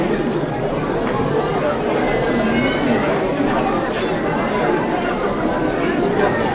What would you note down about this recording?
France, Couternon, Municipal hall, Waiting, kindergarten show, children, crowd, Binaural, Fostex FR-2LE, MS-TFB-2 microphones